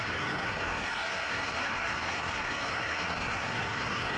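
Cordless reciprocating saw running at full speed, its blade cutting through a rusted, seized steel bolt in a Subaru's rear suspension knuckle, a loud steady buzz of blade on metal.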